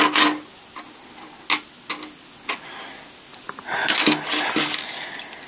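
Plastic Lego pieces clicking and rattling as they are picked out and set down: a cluster of clicks at the start, a few single clicks, and another rattling handful about three and a half seconds in.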